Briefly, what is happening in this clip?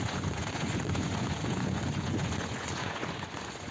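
Steady rain pattering on a flooded rice paddy, with several bouts of low sloshing as legs wade through the shallow water.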